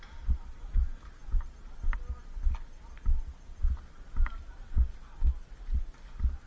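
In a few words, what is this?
thumps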